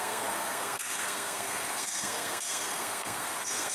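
Click-type torque wrench clicking as wheel nuts are tightened to 125 Nm: each sharp click signals that the set torque is reached. Three clear clicks, about a second in, a second and a half later and near the end.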